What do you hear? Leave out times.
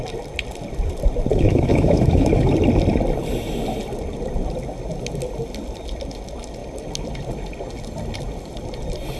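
Scuba diver breathing through a regulator, heard underwater through the camera housing.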